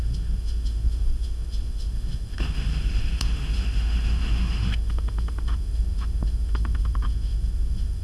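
Steady low rumble of a BNSF diesel locomotive running nearby. A hiss begins a few seconds in and lasts about two seconds, with one sharp click, and a run of rapid clicks follows.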